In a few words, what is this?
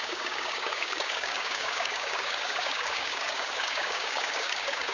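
stream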